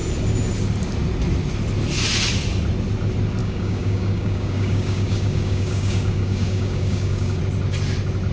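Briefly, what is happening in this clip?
Volvo B7RLE bus's six-cylinder diesel idling at a standstill, heard from inside the saloon, with its loud engine cooling fan running as a steady drone.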